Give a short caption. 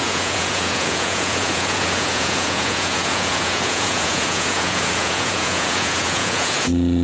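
Airman PDS 90S diesel screw air compressor running steadily.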